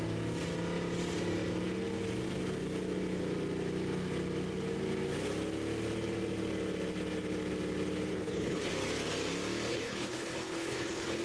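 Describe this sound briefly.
4x4 pickup truck engine working hard under load in a truck tug of war, its wheels spinning in the dirt.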